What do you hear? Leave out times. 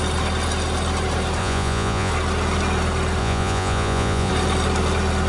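Garden tractor engine running steadily while it drives, with a deep drone and a few steady higher tones.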